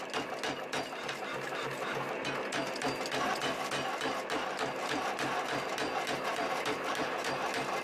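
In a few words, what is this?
power hammer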